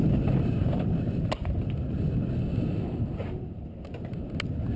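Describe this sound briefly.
Low rolling rumble of a bicycle riding over pavement, with wind buffeting the microphone.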